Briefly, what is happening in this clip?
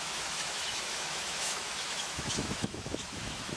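Outdoor wind: a steady rustling hiss.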